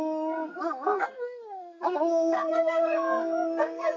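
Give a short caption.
German shepherd dogs howling together in several overlapping voices.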